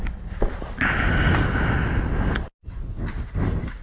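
Footsteps and shuffling as a person gets up and moves, with rubbing and handling noise on a body-worn camera and a few sharp clicks. The sound drops out completely for a moment about two and a half seconds in.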